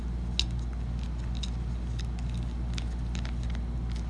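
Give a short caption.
Cat gnawing on a wooden drumstick: irregular small clicks and crunches of teeth on wood, over a steady low hum.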